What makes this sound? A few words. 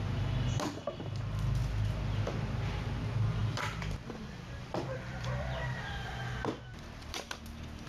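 wood, handsaw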